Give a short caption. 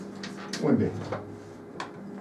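Stick of chalk striking and scraping on a blackboard in a series of short, sharp ticks as hatch marks are drawn along a line segment.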